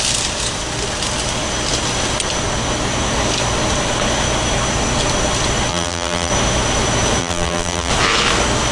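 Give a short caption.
A stainless stockpot of water boiling on a gas stove, a steady rushing, with scattered sharp clicks and taps as a ladle and wooden chopsticks knock against the pot while the chicken pieces are stirred.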